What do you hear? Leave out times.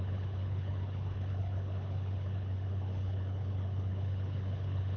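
Heavy diesel engine of a borewell drilling rig running hard and steady.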